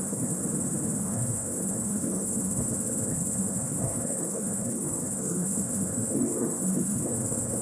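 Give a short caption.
Intense chorus of cicadas: one steady, high-pitched drone that runs on without a break.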